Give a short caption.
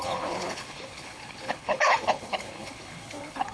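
Chickens clucking.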